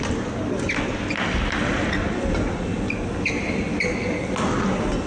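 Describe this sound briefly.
Badminton rally.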